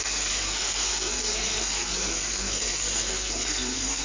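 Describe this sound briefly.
Chopped onions and green chillies frying in hot oil in a nonstick pan: a steady high sizzle with scattered sharp crackles as the pan is stirred.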